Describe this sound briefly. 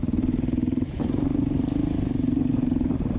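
Dirt bike engine running steadily under the rider, heard close up from the bike itself.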